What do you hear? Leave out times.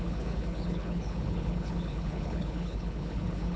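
Diesel engine of a truck-mounted loader crane running steadily, with an even low pulse.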